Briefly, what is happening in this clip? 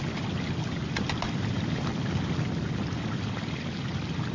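Paper pages of a hardcover planner being turned and pressed flat by hand: faint rustling with a few sharp taps.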